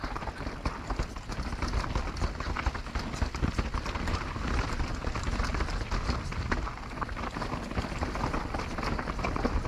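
Mountain bike riding fast down a rough, rocky natural trail: tyres on dirt and stones, with constant rattling and knocking from the bike, over a steady rumble of wind on the microphone.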